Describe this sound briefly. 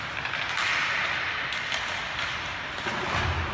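Ice hockey in play heard from the stands: the scrape of skates on the ice and the clack of sticks and puck.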